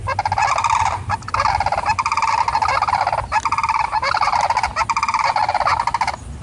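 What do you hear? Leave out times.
A flock of sandhill cranes calling.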